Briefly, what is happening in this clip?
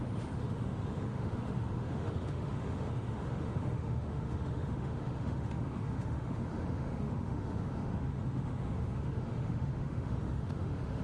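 Steady road and engine noise heard inside a moving car's cabin, heaviest in the low end.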